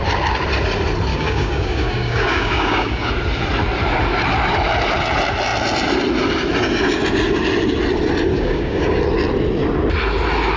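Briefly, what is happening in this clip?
Blue Angels F/A-18 Hornet jets flying past in formation: a loud, continuous jet-engine roar whose pitch bands sweep up and down as the planes pass.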